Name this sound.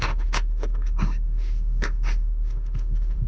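hand tools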